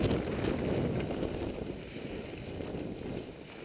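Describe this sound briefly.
Skis sliding and scraping over snow during a downhill run, with wind rushing over the microphone.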